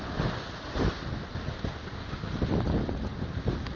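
Wind buffeting the microphone over a steady wash of sea surf, with irregular low gusty thumps that come thickest in the second half.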